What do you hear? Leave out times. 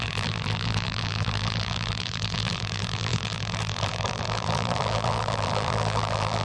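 De Havilland Tiger Moth biplane's four-cylinder Gipsy Major engine and propeller running at low level.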